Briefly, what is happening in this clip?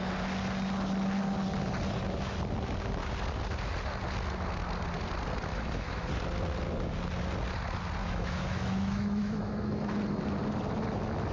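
Sport motorcycle engine running under way.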